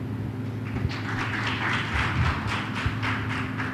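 Audience applauding briefly: a patter of many hand claps that starts about a second in and stops just before the end.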